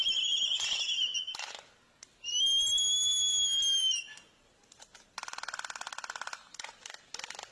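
Laysan albatrosses calling in their courtship dance: two long, high whistled calls, the second arching slightly in pitch. Then, about five seconds in, a fast rattle of bill clacking, followed by scattered sharp clicks.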